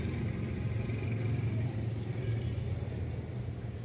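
A steady low mechanical rumble, like an engine running, under a faint even background hiss.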